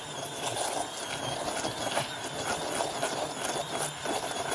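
Cuisinart stick blender switched on and running in a saucepan, puréeing hot strawberry glaze: a steady motor hum with a thin, wavering high whine over the churning of the liquid.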